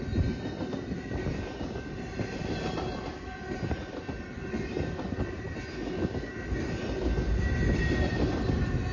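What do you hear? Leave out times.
Double-stack intermodal container train's well cars rolling past close by: a steady rumble of steel wheels on the rails, with clicking and faint high wheel squeals coming and going.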